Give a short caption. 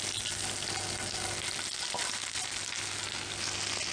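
Smoked snook sizzling as it fries in melted butter with garlic and chili in a frying pan, a spatula moving in the pan.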